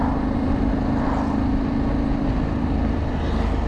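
Yamaha Ténéré 700's parallel-twin engine running at a steady highway cruise, with wind noise rushing over the microphone.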